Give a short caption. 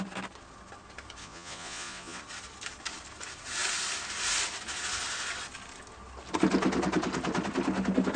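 Workbench handling sounds of mixing an electrolyte solution.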